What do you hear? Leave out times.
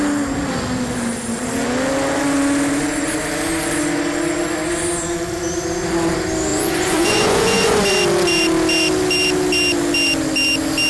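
An FPV quadcopter's four Emax 2204 brushless motors spinning 6045 propellers, whining hard.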